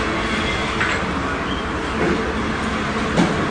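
Wooden matches handled to light a tobacco pipe: a short scratch about half a second in and a sharp click near the end, over a steady hiss.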